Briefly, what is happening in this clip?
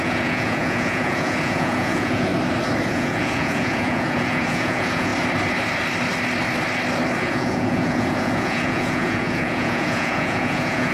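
UH-60M Black Hawk helicopter running on the ground: its twin General Electric T700 turboshaft engines give a steady turbine whine over the noise of the turning main and tail rotors, holding constant throughout.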